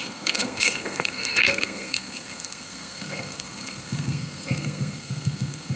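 A few light clicks and knocks as a tomahawk steak is turned over on a charcoal grill's wire grate, the loudest about a second in.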